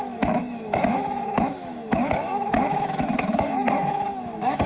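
Motorcycle engines revved hard again and again against the rev limiter through open exhausts. Each rev is held briefly at the limiter with a sharp crack, then falls away, about twice a second.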